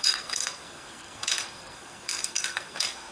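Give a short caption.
Tumbling-block ladder toy clicking as the block flips end over end down the rungs, in short runs of sharp clicks repeated each time the ladder is turned back.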